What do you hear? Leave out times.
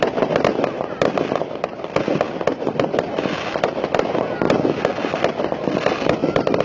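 Fireworks display.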